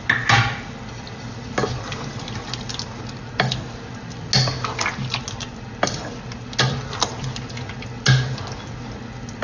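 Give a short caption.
Wooden spatula stirring thick curry sauce in a metal pot.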